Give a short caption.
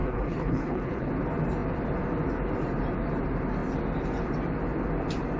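Steady cabin noise of a jet airliner in cruise: an even, deep rushing noise from the engines and airflow, with a few faint clicks.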